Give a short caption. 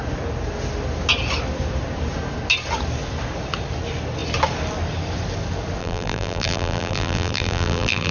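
Metal spatula scraping and clinking against a wok as cabbage and flat rice noodles are stir-fried.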